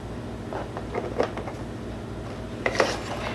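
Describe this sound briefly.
A plastic Cricut cutting mat being slid out of a Cricut Maker and handled.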